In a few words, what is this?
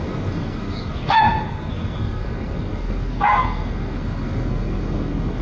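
dog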